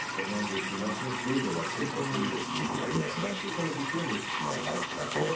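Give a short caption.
Steady splashing and trickling of aquarium water falling back into the tank from the filter outlet at the surface, with a low murmur of voices behind it.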